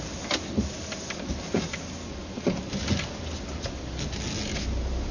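Sharp clicks from the Audi A5's centre-console buttons and gear selector being worked by hand, three plain ones with smaller ticks between them, the last the loudest. Under them the low, steady rumble of the idling engine in the cabin, growing a little louder near the end.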